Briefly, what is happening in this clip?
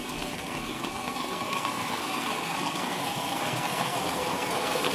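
Tubewell running: a thick jet of water gushing from its outlet pipe into a concrete tank, growing steadily louder, over a faint steady hum of the pump machinery.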